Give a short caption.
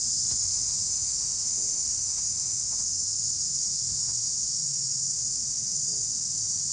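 Steady high-pitched drone of insects.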